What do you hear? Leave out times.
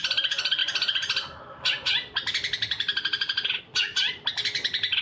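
Long-tailed shrike (cendet) singing: a fast, harsh, even chatter.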